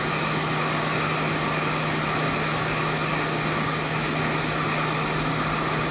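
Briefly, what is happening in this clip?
Hot air rework station blowing steadily onto a Nintendo Switch's P13USB chip to reflow its solder.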